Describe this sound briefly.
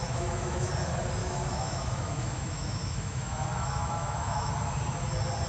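Forest insects calling.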